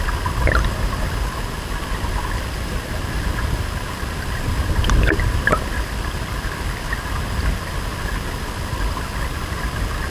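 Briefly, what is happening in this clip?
River water flowing past an underwater camera: a low, muffled rush that swells and fades, with scattered sharp clicks, a few close together near the quarter mark.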